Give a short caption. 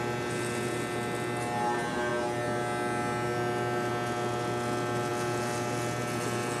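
Corded Wahl Envy hair clippers buzzing steadily as they shave the side of a head, a low, even electric buzz.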